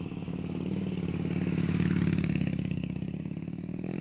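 Harley-Davidson V-twin motorcycle engine running with a pulsing exhaust note. It grows louder in the middle and revs up, rising in pitch, near the end.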